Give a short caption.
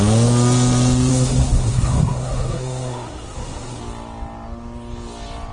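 RC aerobatic model airplane's motor and propeller running on the ground.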